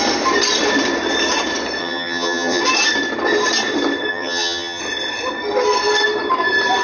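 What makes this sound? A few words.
freight train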